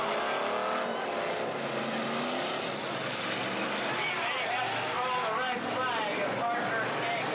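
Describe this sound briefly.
Race car engines running and revving around a dirt speedway, rising and falling in pitch.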